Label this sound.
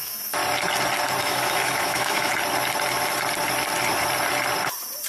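boiling water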